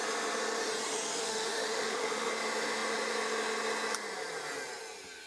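1947 Hoover Dustette model 100 hand vacuum cleaner running steadily, the old motor running nicely. About three and a half seconds in its slide switch clicks off and the motor winds down, its pitch falling as it fades away.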